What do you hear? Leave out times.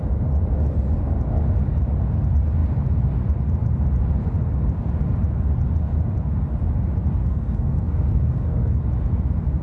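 Rapid Marine Liner electric train running over a steel truss railway bridge, heard from inside the carriage.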